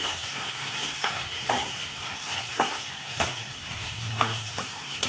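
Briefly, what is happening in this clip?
Metal spatula scraping and knocking irregularly against a stainless steel kadai while scrambled egg fry is stirred, over a steady sizzle of frying.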